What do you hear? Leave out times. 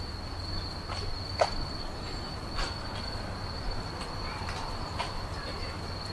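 An insect singing one steady, unbroken high-pitched note, over a low hum, with a few scattered clicks.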